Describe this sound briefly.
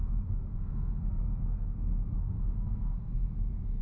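Steady low rumble of a car's road and engine noise, heard from inside the cabin while driving slowly.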